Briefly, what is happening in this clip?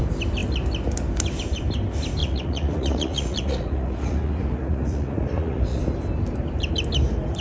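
Ducklings peeping in quick runs of short, high calls.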